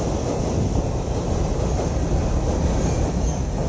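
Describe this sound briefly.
Train of Indian Railways parcel vans rolling past at speed: a steady, loud rumble of steel wheels on the rails.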